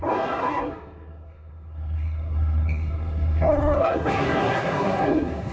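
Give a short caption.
Long Island Rail Road diesel locomotive sounding its horn as it approaches a grade crossing.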